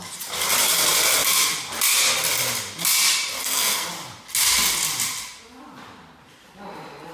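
Puppy tugging and thrashing on a trainer's bite-suit sleeve: rustling and scuffling of the suit fabric, with three sharp smacks about one and a half, three, and four and a half seconds in.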